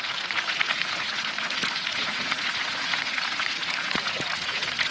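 Fish frying in hot cooking oil in a pan over a wood fire: a steady sizzle full of fine crackles, with a couple of light knocks about four seconds in.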